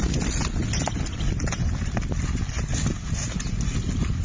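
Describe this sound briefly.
Hoofbeats of a young Quarter Horse mare cantering under a rider on dirt ground, over a steady low rumble.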